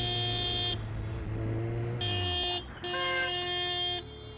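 Vehicle horn honking three times: a blast of about a second, a short toot, then a longer blast, with an engine running low beneath the first part.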